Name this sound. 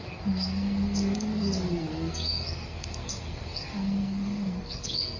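bird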